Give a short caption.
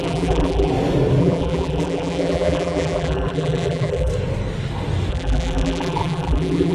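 Studio tour tram moving along, with a steady low rumble from its tractor engine and rolling wheels.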